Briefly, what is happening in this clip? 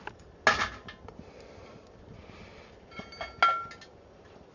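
Metal cookware clatter.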